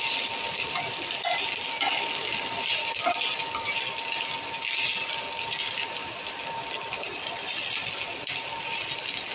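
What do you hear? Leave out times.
Sliced green beans sizzling as they are stir-fried in a frying pan, with a spatula scraping and clicking against the pan as they are tossed.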